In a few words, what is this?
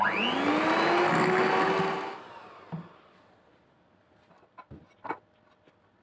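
hand mixer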